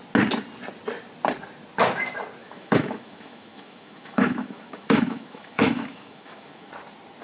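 A basketball thudding: a shot striking the rim or backboard and the ball bouncing on pavement, then dribbled, making about nine sharp thuds. They come irregularly at first and end in three even bounces less than a second apart.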